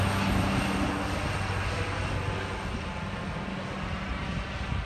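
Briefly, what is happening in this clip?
De Havilland Canada Twin Otter's twin turboprop engines and propellers droning as the aircraft climbs away overhead, the hum dying away steadily as it recedes.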